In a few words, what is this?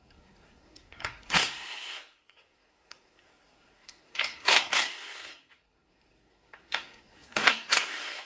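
cordless drill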